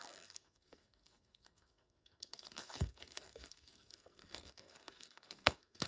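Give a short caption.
Plastic shrink-wrap on a Blu-ray box being slit with scissors, a few scattered snips and scrapes.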